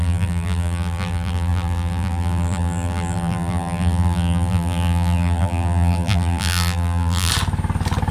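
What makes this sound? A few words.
wind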